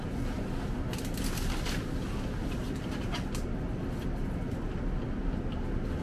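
Steady low room hum, with a few faint rustles and taps as a paper menu is handled and its pages turned.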